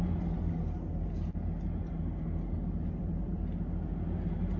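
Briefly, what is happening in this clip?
Steady low hum of a car idling, heard from inside the cabin.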